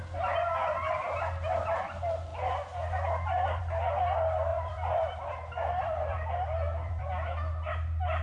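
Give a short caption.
A pack of beagles yipping and baying without pause while running a rabbit, many dogs' voices overlapping.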